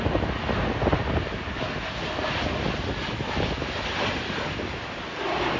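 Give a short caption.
Jet airliner engines on final approach, a continuous rushing noise, with wind gusting over the microphone.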